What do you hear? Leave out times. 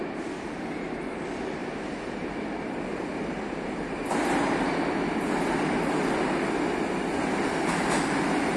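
Moscow Metro train arriving at an underground platform.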